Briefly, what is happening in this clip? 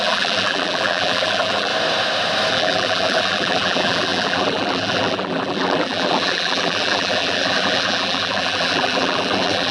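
John Deere combine harvester running under load while cutting wheat: a steady, loud engine drone mixed with the rush and high whine of the threshing and cleaning machinery.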